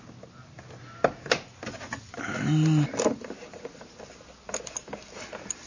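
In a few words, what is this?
nut and bolt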